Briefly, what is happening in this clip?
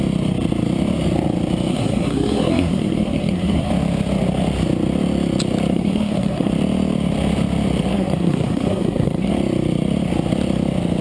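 Dirt bike engine running at full effort, its pitch rising and falling over and over as the throttle is worked through tight trail sections, with the rattle of the bike over rough ground.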